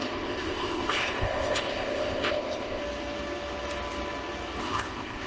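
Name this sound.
sheet metal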